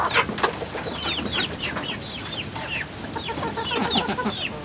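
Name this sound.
chickens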